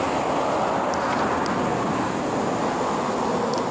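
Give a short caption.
Outdoor ambience.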